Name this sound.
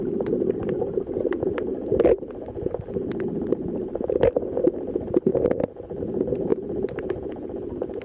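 underwater ambience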